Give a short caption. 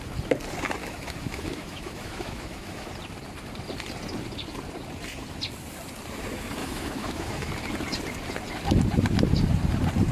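Flock of feral pigeons milling close by, cooing, with wings flapping and scattered small ticks.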